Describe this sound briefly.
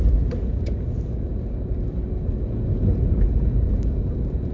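Steady low rumble of a car's engine and tyres on the road, heard from inside the cabin while driving slowly.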